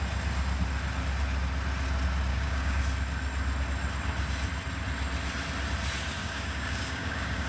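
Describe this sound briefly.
Norfolk Southern freight train led by an EMD SD60E diesel locomotive pulling out, with a steady low rumble of engine and rolling wheels on rail.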